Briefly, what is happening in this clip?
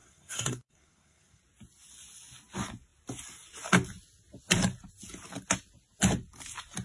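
Hands squeezing and kneading thick foamy slime in a glass bowl, giving dense, irregular crackling and popping as air pockets burst, with soft squelches.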